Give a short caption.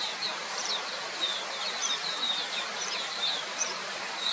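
Many short, high-pitched bird chirps, close together and continuing throughout, over a steady background hiss.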